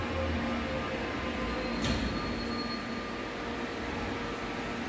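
Electric subway train pulling in and slowing to a stop at the platform, its motors giving off several steady tones over the running noise. A sharp clack comes about one and a half seconds in, followed by a brief thin high tone.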